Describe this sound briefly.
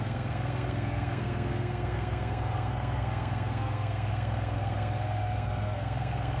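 Engine of a Wacker Neuson RD12 ride-on tandem drum roller running steadily as it drives along.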